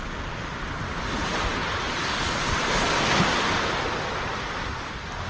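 Surf washing up the beach, swelling to its loudest about two and a half seconds in and then easing, with wind noise on the microphone.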